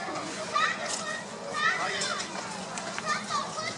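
Children's voices: high-pitched calls and chatter from children playing among a crowd, with several short rising and falling cries during the stretch.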